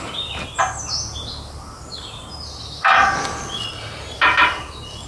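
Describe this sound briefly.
Sharp knocks and taps on the trailer's metal frame as it is handled from underneath.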